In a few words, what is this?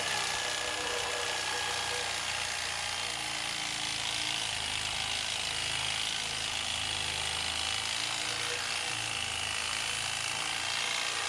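reciprocating saw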